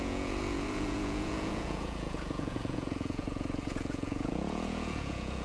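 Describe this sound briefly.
Yamaha WR450F's single-cylinder four-stroke engine running under way on a dirt road.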